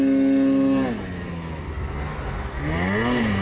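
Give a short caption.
Snowmobile engine under load in deep powder.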